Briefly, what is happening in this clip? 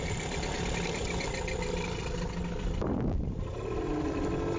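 8 hp outboard motor pushing a Gheenoe canoe across the water, running steadily under way.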